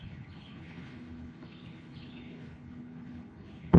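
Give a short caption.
A small bird singing a repeated phrase of quick, falling high notes, over a steady low hum.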